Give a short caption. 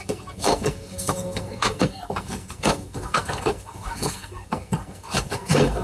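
Steel chisels clinking against one another and knocking into the slots of a wooden chisel rack as they are picked up and set in: about a dozen sharp, irregular clicks and knocks.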